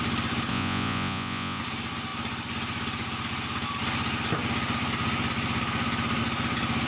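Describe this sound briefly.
A sawmill saw runs steadily as a long albasia (sengon) plank is pushed through it and ripped lengthwise into beams.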